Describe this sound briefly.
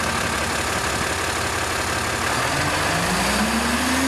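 2008 Peterbilt 340 dump truck's diesel engine running while its hydraulic hoist tips the dump body.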